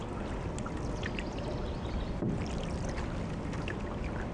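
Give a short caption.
Canoe paddle strokes.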